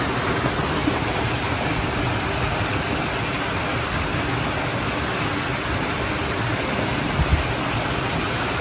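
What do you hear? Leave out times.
Steady rush of water from a rock-garden fountain cascading over rocks into a pool, with a few soft low bumps here and there.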